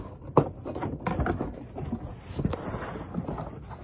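Cardboard shipping box being handled and opened: a few sharp clicks and knocks and a stretch of cardboard scraping as the plastic packing strap comes off and the box is tipped over.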